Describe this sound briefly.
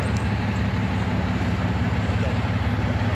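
An engine idling steadily nearby, a low, even drone.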